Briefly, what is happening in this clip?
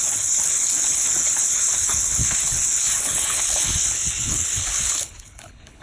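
Garden hose spraying a stream of water at a Rottweiler, which snaps and bites at the spray.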